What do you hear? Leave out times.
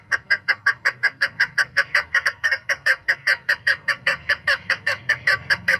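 Female chukar partridge calling.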